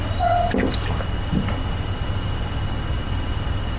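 Someone drinking from a plastic water bottle: a brief squeak, then a few soft gulps and clicks over a low steady hum.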